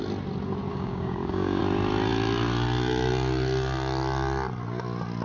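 Racing three-wheeler ATC's engine passing close, its note climbing in pitch for about three seconds as it accelerates, then cutting off abruptly near the end. Other engines run steadily underneath.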